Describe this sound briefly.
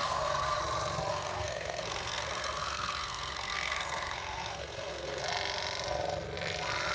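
A miniature rotary scrubbing machine's small motor runs with a low buzz as its brush scrubs a foam-soaked miniature carpet.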